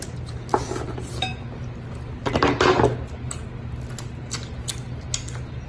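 Kitchen shears snipping through king crab leg shell, with scattered sharp clicks and a louder burst of cracking shell about two seconds in.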